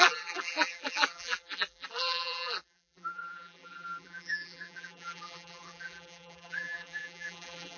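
Short burst of voice-like pitched calls, then after a brief gap a person whistling a simple wandering tune over faint outdoor hiss.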